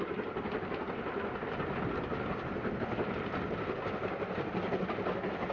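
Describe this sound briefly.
Steam-hauled passenger train running past.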